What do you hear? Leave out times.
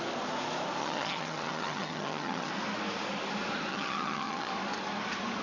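A pack of Hot Stox oval racing cars lapping the track, their engines merging into one steady mix of engine noise with no single car standing out.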